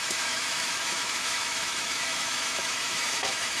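Propane torch burning with a steady hiss. A single sharp tap comes near the end.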